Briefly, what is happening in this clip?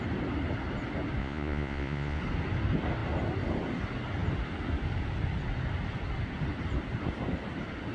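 Low, steady roar of a rough, stormy sea, with wind on the microphone, swelling several times as big waves break.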